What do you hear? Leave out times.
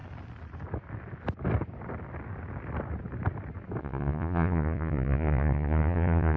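Hurricane-force wind blasting across the microphone in surging gusts.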